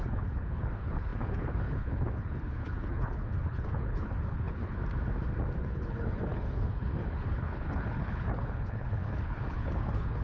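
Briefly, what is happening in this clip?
Steady wind rush over the microphone of a road bike ridden at about 32 mph, with tyre noise on wet pavement.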